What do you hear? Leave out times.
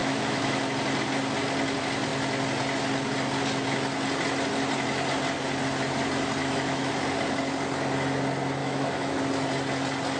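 International crawler tractor's diesel engine running steadily at idle after being started for the first time in six years.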